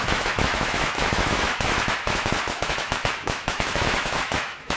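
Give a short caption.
Ground fountain firework crackling.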